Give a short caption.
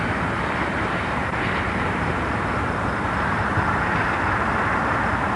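Steady rushing outdoor background noise, unchanging and without distinct events.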